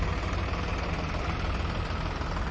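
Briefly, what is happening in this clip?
Farmtrac 60 EPI tractor's diesel engine running steadily as the tractor drives over a dirt mound.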